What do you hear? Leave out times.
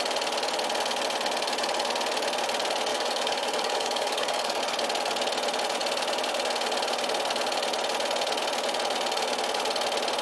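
8mm film projector running steadily, its mechanism making a constant, unchanging machine noise.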